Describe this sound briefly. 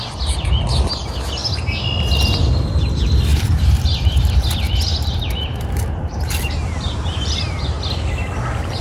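Several songbirds chirping and singing over one another in a busy morning chorus, over a steady low rumble.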